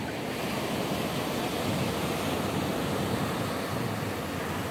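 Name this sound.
ocean waves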